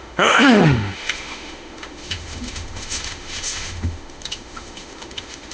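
A man's short, loud vocal sound that falls in pitch, about half a second in, followed by faint clicks and crunches of eating: a plastic-gloved hand picking up fried chicken and biting into it.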